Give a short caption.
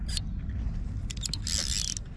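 Fly reel's click-and-pawl ratcheting in about four bursts of rapid clicks as line is wound in on a hooked fish, over a steady low rumble.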